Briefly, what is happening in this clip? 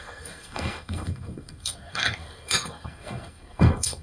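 Metal turbocharger parts clicking and clinking as they are handled and set down on a workbench.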